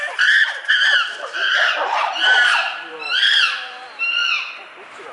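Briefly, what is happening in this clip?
Chimpanzee loud calls.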